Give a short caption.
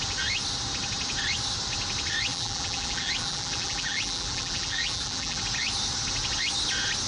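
Insect chorus: a steady, high, shrill hiss.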